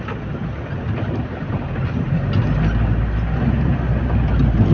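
Engine and road rumble heard from inside a moving vehicle, with a few faint rattles. The low rumble gets louder about two and a half seconds in.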